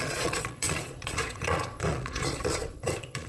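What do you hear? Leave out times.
Wooden spoon stirring raw peanuts in sugar water in a stainless steel pot: the peanuts clatter and the spoon knocks and scrapes against the pot's wall and bottom in quick, irregular strokes.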